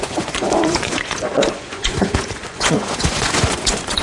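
White lion cub suckling milk from a baby bottle: irregular sucking and smacking clicks.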